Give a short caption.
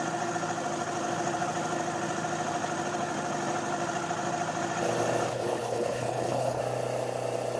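1965 OMC 90 hp two-stroke boat engine running steadily at low speed.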